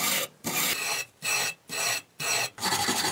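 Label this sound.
wire brush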